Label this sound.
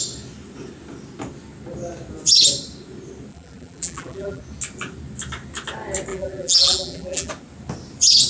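bird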